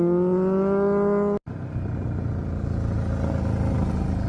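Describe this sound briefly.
Motorcycles passing through a hairpin bend, in several short clips joined by abrupt cuts.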